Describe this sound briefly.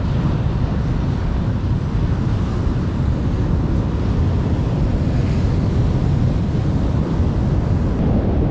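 Ocean surf breaking on a beach, a steady wash with wind buffeting the microphone.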